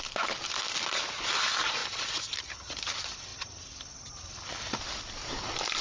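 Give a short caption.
Dry corn leaves and husks rustling and crackling as ears of corn are picked by hand, with sharp cracks now and then.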